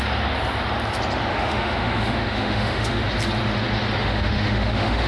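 Steady low rumble of distant engine noise, growing a little louder near the end.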